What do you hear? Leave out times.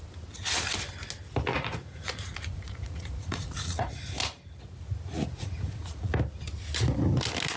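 A tarot deck being shuffled and handled: irregular runs of card riffling, slaps and clicks.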